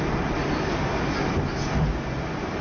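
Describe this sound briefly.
Steady running noise inside a Moscow metro 81-765.2 car on the move.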